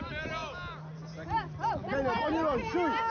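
Overlapping, indistinct calls and chatter of several voices from players and spectators at a youth soccer match. A low steady hum runs under them for about the first two seconds.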